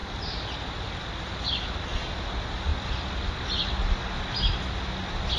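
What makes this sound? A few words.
bird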